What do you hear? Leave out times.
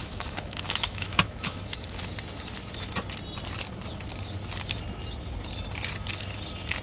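Plastic and foil chocolate-bar wrappers crinkling and rustling as they are handled and pulled open, with sharp crackles.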